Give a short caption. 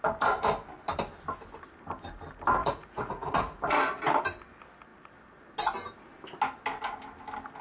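Metal clinks and knocks as a stainless steel bowl and wire whip are fitted to a KitchenAid Professional 600 stand mixer.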